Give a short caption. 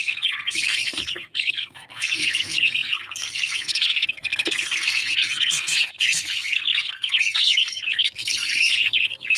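A flock of budgerigars chattering, a dense, continuous twittering and chirping with a couple of brief lulls.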